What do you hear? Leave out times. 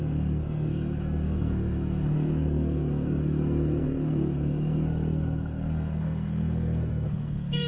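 Motorcycle engine running steadily while riding a gravel road.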